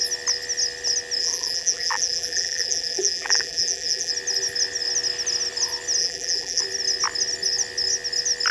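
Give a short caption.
Night chorus of insects and frogs: a fast, continuous high-pitched trill over a steady lower drone.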